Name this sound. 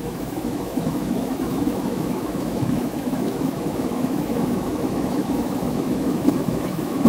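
background noise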